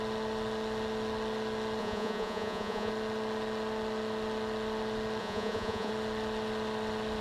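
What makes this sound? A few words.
paramotor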